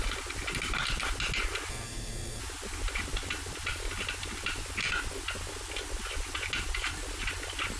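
Light, irregular metallic clicks and taps as a 10 mm bolt is worked out of a motorcycle cylinder head by hand and lifted clear.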